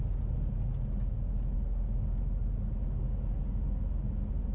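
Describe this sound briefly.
Mercedes-Benz Arocs truck's diesel engine running steadily under way, with road noise, heard from inside the cab.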